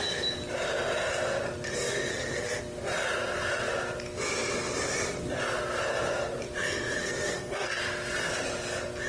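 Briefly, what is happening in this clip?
A woman breathing hard in a steady rhythm during toe touch crunches.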